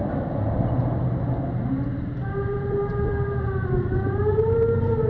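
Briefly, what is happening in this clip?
Low, steady rumble of the docked ferry MV Virgen Peñafrancia IX's engines as its mooring line is being cast off.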